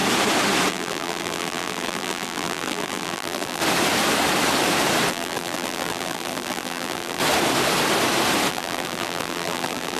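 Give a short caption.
Rushing river water, a steady, unbroken noise that does not change.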